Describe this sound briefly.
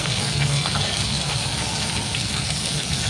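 Whole fish frying in hot oil in a wok over a wood fire: a steady sizzle with many small scattered pops and crackles.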